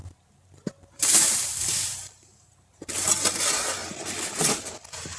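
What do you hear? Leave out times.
Two long scrapes of a snow shovel pushing and lifting snow.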